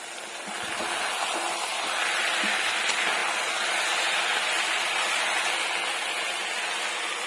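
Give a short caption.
Small kachki fish with onion, tomato and chillies frying in oil in a steel kadai.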